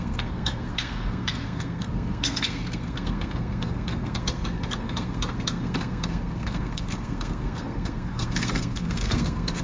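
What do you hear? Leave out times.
Metal tools and brake parts clicking and clinking during rear drum-brake and hub work.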